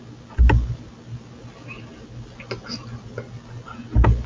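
Two sharp clicks at a computer, about half a second in and again about three and a half seconds later, with a few faint ticks between: the clicks advancing a slideshow to the next slide.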